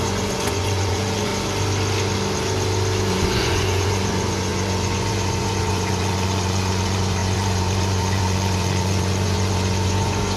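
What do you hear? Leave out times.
Steady low mechanical hum, even and unchanging, with no thunder.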